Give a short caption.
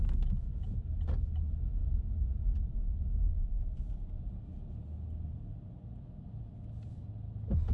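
Car driving on wet city streets in light rain.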